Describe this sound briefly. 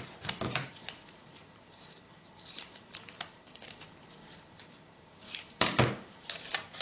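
Paper and card being handled and cut at a work table: scattered rustles, taps and snips.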